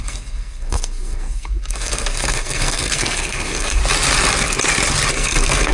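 Pink honeycomb paper packing wrap rustling and crinkling as hands pull it apart and out of a cardboard mailer box. It starts as scattered light rustles, then from about one and a half seconds in becomes a continuous, louder crackle.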